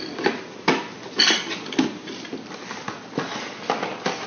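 Clear plastic packaging tray and cardboard box being handled: irregular crinkles, clicks and light knocks, with a longer crackling rustle about a second in.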